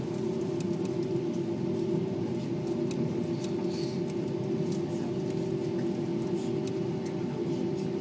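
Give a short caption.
Jet airliner engines and cabin noise heard inside the cabin while the aircraft is on the ground before take-off: a steady hum with a held tone, at an even level, with faint scattered ticks.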